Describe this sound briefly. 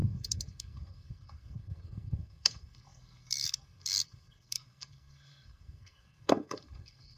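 Screwdriver backing out the lower drain screw of a Mariner 30 HP outboard's gearcase: scattered sharp metal clicks and scrapes of the tool on the screw.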